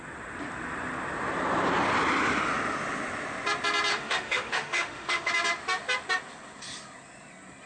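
A vehicle horn honked about a dozen times in quick, short toots, after the noise of a vehicle swells up and dies back.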